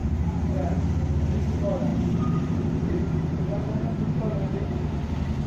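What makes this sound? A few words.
vehicle engine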